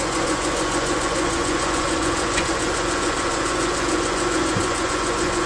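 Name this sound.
car engine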